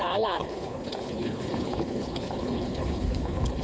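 Wind rushing over the microphone of a moving bicycle rider, a steady noise with a low rumble that grows stronger near the end; a short spoken word at the start.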